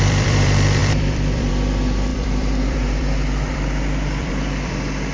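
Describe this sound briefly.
Diesel engine of a refrigerated trailer's transport refrigeration unit running steadily with an even drone.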